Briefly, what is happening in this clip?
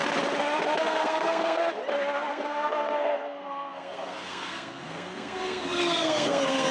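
A 1993 Penske-Chevrolet PC-22's 2.65-litre turbocharged Chevrolet V8 running at racing speed.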